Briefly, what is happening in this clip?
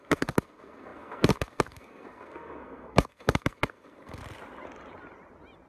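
Fireworks going off in a rapid volley: a dense string of sharp bangs with crackling between them as comets and shells launch and burst.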